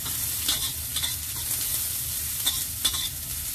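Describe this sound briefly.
Sliced shallots, garlic and ginger sizzling in hot oil in a stainless steel wok, stir-fried with a metal spatula that clicks and scrapes against the wok again and again.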